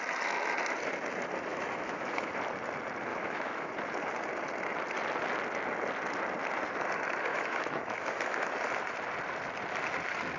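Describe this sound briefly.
Steady rushing noise of a tricycle's wheels rolling fast on asphalt, mixed with wind, heard through a helmet-mounted action camera's microphone.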